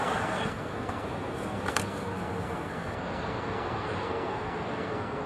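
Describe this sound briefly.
Outdoor street ambience.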